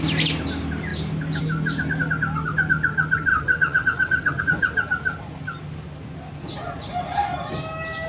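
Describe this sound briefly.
Birds calling.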